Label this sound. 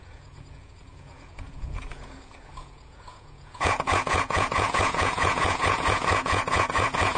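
airsoft gun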